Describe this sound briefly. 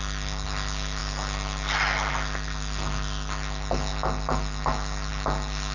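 A pen stylus tapping and clicking on a touchscreen interactive whiteboard as words are handwritten.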